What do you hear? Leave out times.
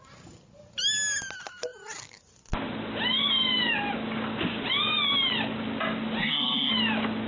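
Kittens mewing in high, thin, rising-and-falling calls.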